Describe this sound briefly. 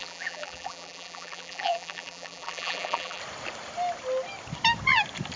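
Black swans calling.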